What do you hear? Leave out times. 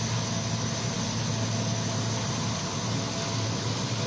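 Four-engine turboprop C-130 Hercules running on the ground while taxiing past: a steady, loud propeller drone with a high turbine whine over it.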